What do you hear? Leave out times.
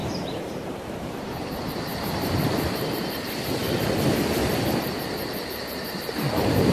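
A white cow moos, one long call rising in pitch.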